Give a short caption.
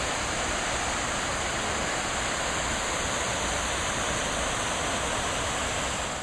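Rocky mountain river rushing over rapids, a steady, even rush of water.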